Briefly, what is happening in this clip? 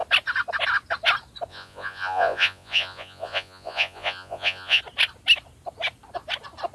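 Chukar partridges calling: long, rapid runs of short clucking notes.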